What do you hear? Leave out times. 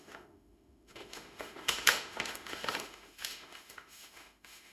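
Paper bag crinkling and rustling, with a metal measuring spoon scooping and scraping baking powder, in several short bursts.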